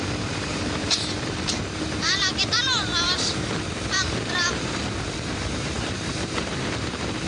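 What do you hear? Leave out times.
A moving vehicle's engine running under steady road and wind noise.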